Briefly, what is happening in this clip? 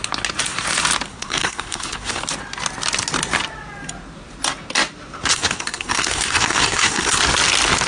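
Plastic packaging being handled and opened: a plastic mailer bag and bubble wrap crinkling and rustling, with tearing and sharp crackly clicks.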